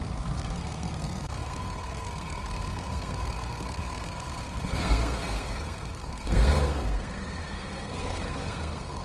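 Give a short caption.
Seat Ibiza 1.2 TSI four-cylinder turbo petrol engine running at idle.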